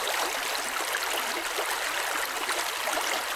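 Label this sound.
river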